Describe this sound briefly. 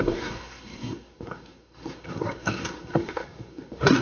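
Raw carrot pieces dropped by hand into a slow cooker, a scatter of light knocks and clunks.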